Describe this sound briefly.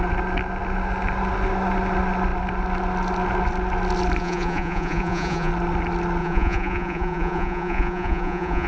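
Hison mini jet boat's 1400 cc engine running at a steady pitch under way, with water and spray rushing past the hull and wind buffeting the microphone.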